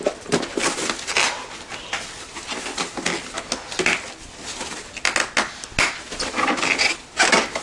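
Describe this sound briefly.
Inflated rubber balloon being pawed and bitten by a Maltese puppy: irregular scratching and rubbing against the rubber and carpet.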